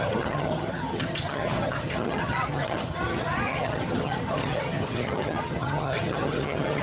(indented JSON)
{
  "title": "3350 Victoria Drive, Trout Lake Parking Lot, Closing the Farmers Market",
  "date": "2009-05-06 14:06:00",
  "description": "Farmers Market, Shops, Ice cream truck, people, walking",
  "latitude": "49.26",
  "longitude": "-123.07",
  "altitude": "36",
  "timezone": "America/Vancouver"
}